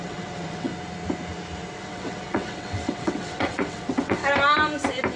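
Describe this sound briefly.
Wooden rolling pin knocking and clattering on a rolling board as roti dough is rolled out.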